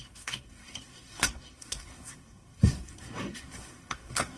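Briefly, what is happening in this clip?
Scattered metallic clicks, clinks and small knocks of hand tools and parts being handled on a workbench, as an Allen key works the hex screw inside a hydraulic joystick pilot valve.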